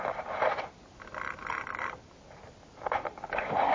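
Rustling and scraping as a fishing rod is handled among dry reeds, in three short bouts.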